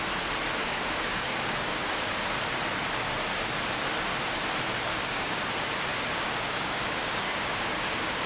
Fountain's - B Cente41.88N-87.61W
Recorded on Zoom H4N. Listening to the stepped waterfall from below on the West side of the fountain.
IL, USA, 14 June 2017